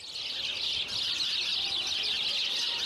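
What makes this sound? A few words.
birds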